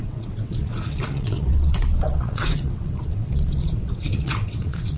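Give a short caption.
A person chewing a mouthful of spaghetti carbonara: quiet, irregular wet mouth smacks and clicks, with noodles being sucked in. There is a steady low hum underneath.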